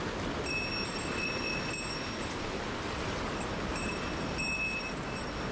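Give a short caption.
Headwater mountain stream rushing in a loud, steady wash of water noise.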